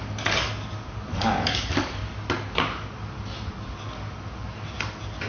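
Plastic toy guns and suction-cup darts handled on a tabletop: a string of scattered light clicks and clacks, the sharpest near the end, over a low steady hum.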